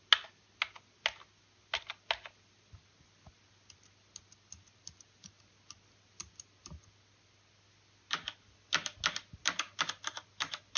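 Computer keyboard keys struck one after another in a typing comparison. First come sharp key clacks on an old white Apple keyboard, then sparser, fainter taps on a slim aluminium Apple keyboard. About eight and a half seconds in, a quick, dense run of louder keystrokes follows.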